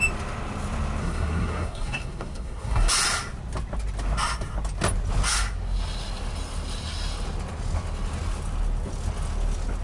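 Engine and cab noise of a GMC 6000 medium-duty manual truck, heard from inside the cab while driving: a steady low hum, with a brief loud rushing noise about three seconds in, then a sharp click and another short rush a couple of seconds later.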